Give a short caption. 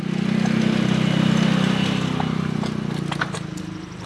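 Metal clicks and clanks of a manual RV roll-out awning being pulled open and its support arms set.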